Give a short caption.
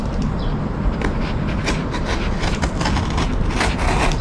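Small cardboard box being cut open with a utility knife and its flaps pulled apart: scattered scrapes, crackles and clicks of blade and cardboard.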